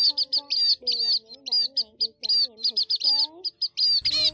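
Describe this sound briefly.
Munia (chim ri đen, 'sắc dần') lure calls.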